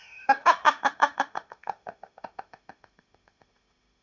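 A person laughing: a high, wavering squeal, then a long run of quick rhythmic laughs, about six a second, fading out over about three seconds.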